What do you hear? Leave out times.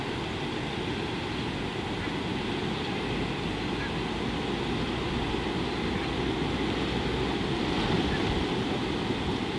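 Steady wind noise rumbling on an outdoor microphone, with a constant hiss over it and no distinct events.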